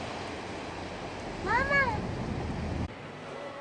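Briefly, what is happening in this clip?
Sea waves washing and breaking on a rocky shore, a steady rushing noise.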